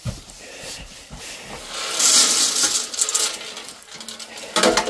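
Handling noises on a straw-littered coop floor: a few soft knocks, a rustling hiss about two seconds in, and a sharp clinking clatter near the end.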